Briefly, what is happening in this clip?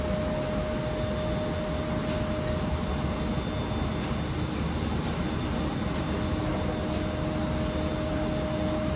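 JR 701 series electric train running at speed, heard from inside the car: a steady rumble of wheels on rail with a steady hum held on one pitch.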